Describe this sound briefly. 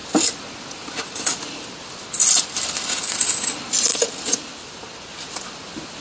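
Masking tape being peeled off the edge of a painted journal page: faint, scattered short crackles and brief rips of tape lifting from paper.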